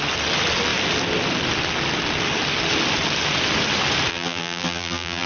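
Heavy rain falling on a flooded street, a steady, even hiss.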